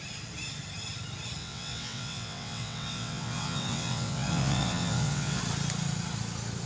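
A motor vehicle engine running nearby, its low hum growing louder about halfway in and easing slightly near the end. Faint high chirping goes on in the background.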